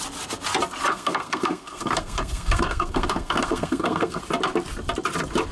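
Plastic fridge drawer being handled and rinsed in a stainless steel sink: dense, irregular clicking and clatter, with a low rush of water joining about two seconds in.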